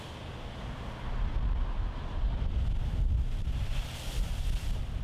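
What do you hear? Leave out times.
Heavy storm surf from hurricane swell breaking against a concrete sea wall.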